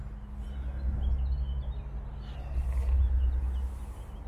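Small birds chirping and singing in short high notes, over a low rumble on the microphone.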